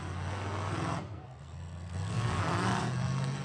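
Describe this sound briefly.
Several demolition-derby trucks' engines revving, their pitch rising and falling again and again as the trucks push and spin in the dirt.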